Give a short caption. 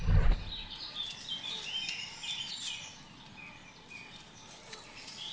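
Wild birds chirping and singing in the background.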